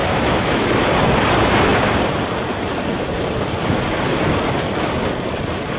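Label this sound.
wind noise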